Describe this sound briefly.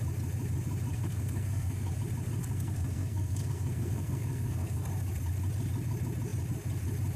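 1964 Dodge Polara 500's V8 engine idling steadily.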